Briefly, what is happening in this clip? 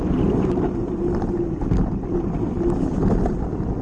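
Wind buffeting a moving action camera's microphone as a fat bike rolls fast down a dirt and gravel track, with the low rumble and hum of its wide knobby tyres and scattered knocks over bumps.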